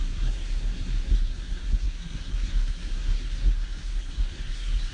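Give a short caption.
Road and wind noise of a moving car: a steady low rumble with a hiss above it.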